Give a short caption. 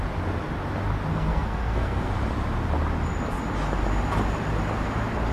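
City street ambience: a steady low rumble of road traffic from passing vehicles.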